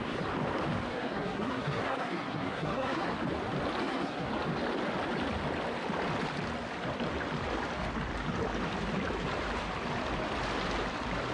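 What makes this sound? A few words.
floodwater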